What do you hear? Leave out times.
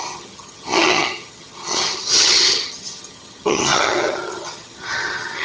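A man breathing hard through a set of dumbbell exercises.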